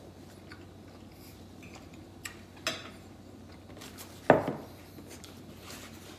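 Fork clinking against a ceramic plate a couple of times, then a louder knock about four and a half seconds in as a drinking glass is set down on the wooden table.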